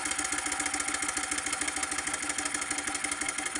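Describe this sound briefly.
PM Research No. 3 model steam engine running fast with a rapid, even beat, belt-driving a small generator. It gradually slows and gets quieter.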